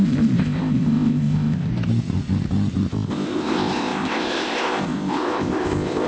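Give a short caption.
Off-road race buggy's engine under hard driving.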